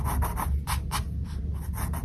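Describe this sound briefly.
Pencil scratching and rubbing on a painted canvas in short sketching strokes that come in quick clusters, over a steady low hum.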